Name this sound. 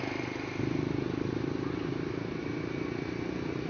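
vehicle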